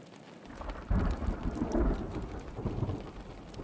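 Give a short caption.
Steady rain pattering on a window.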